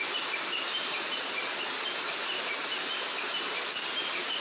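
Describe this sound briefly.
Forest ambience with birds calling.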